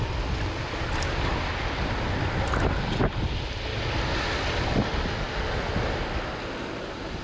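Wind buffeting the microphone over the steady wash of surf, with a few short sharp sounds about three seconds in and again around five seconds.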